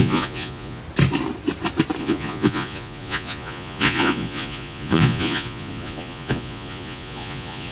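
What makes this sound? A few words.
wood knocking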